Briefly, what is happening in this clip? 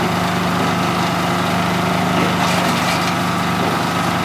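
Small stationary engine running a coconut husk shredder at a steady speed, with a steady high whine over the engine hum.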